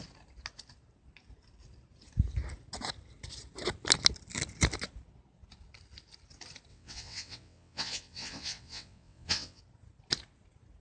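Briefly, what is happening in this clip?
A homemade paper disc being stabbed and torn with a pen: scattered sharp crackles and short rustles of paper.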